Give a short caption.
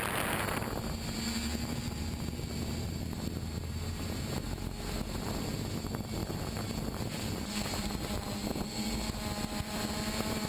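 A six-rotor hexacopter's motors and propellers humming steadily in flight, heard from the camera mounted on the craft.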